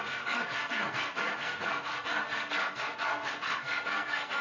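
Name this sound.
hand saw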